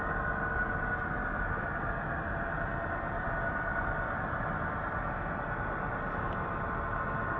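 HO-scale model passenger train running along the layout track, a steady mechanical hum with a whine.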